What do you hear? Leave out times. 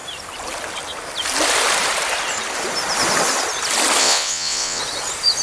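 Outdoor nature ambience: small birds chirping and trilling in quick, high runs over a steady hiss.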